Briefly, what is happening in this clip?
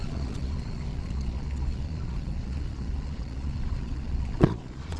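Steady low rumble of wind and water around a small fishing boat.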